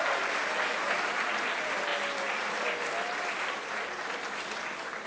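Audience applauding, a dense, steady clapping that slowly fades toward the end.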